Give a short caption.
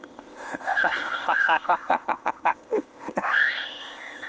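Men laughing.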